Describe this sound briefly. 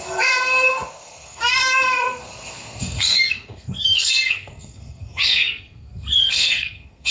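Cats meowing over and over. It starts with spaced meows.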